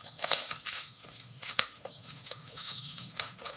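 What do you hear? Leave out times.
Hands handling and picking at a small parcel wrapped in packing tape: irregular crinkles, taps and scratches of fingers on the taped wrapping.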